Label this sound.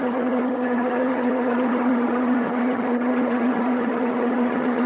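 diesel locomotive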